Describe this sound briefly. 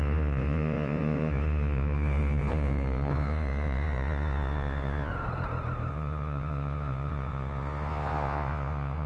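Motorcycle engine under way, running steadily.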